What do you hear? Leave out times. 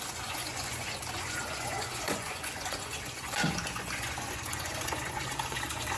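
Water running from a tap pipe into a plastic basin, filling it with a steady pouring sound.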